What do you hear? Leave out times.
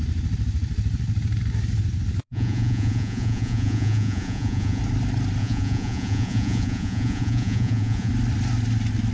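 ATV engine running steadily while riding over a rocky dirt track.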